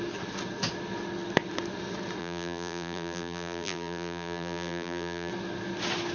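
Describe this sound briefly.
Steady machine hum of bakery equipment.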